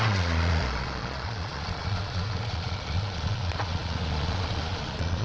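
Renault Clio rally car's engine, its revs falling off in the first half-second, then running low and steady near idle. A single sharp click comes about two-thirds through.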